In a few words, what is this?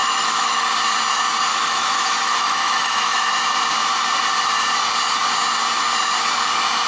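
heat gun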